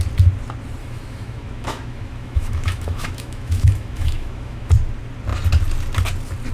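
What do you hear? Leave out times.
Foil-wrapped Bowman Chrome trading-card packs being pulled out of their cardboard box and stacked on a desk: crinkling of the foil wrappers with scattered clicks and a few dull thumps.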